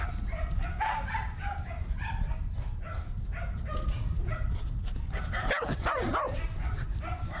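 Dogs barking and yipping in quick, repeated calls, with a longer call that rises and falls about five and a half seconds in, over a steady low rumble.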